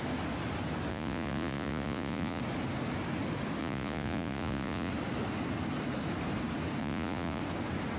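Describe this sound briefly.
Steady rushing noise of flowing river water.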